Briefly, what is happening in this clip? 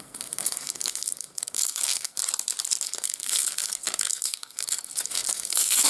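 Foil wrapper of a trading-card pack crinkling and tearing as it is handled and ripped open.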